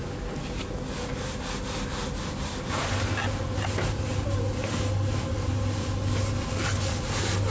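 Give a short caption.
Hand rubbing and pressing on hotel bedding: repeated rustling swishes of a cotton duvet cover, sheet and pillowcase.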